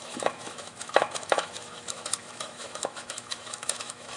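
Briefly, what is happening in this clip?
Socket ratchet clicking as the 5/16 connecting rod cap bolts of a 5 hp Briggs & Stratton engine are backed out, with light metal clinks.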